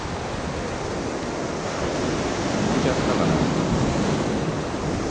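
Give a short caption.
Sea swell breaking and washing over the shore rocks, with wind buffeting the microphone.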